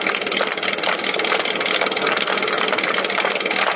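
Small engine idling steadily with a constant low hum, most likely the team's portable fire pump running at idle while the team holds at the start line.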